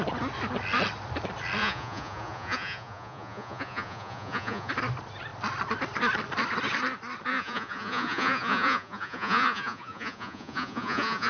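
A flock of domestic ducks calling, with many short honking quacks repeated and overlapping, growing busier about halfway through.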